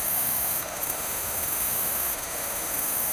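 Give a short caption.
Insect chorus.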